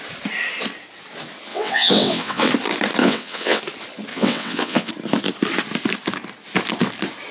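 A child sliding down on a homemade board: a quick run of knocks and clattering with crinkling, rustling cardboard and duct tape. It starts about one and a half seconds in and dies away near the end.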